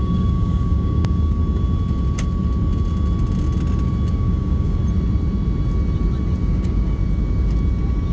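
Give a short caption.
Steady cabin noise inside a Boeing 737 jet airliner on the ground: a deep, even rumble of the engines and airflow with a thin, steady whine running over it.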